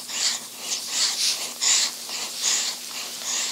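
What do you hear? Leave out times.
Sleeping newborn sucking on a pacifier.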